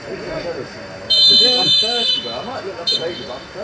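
Referee's whistle: a long blast of about a second, then a short blast, signalling half-time. Voices talk in the background.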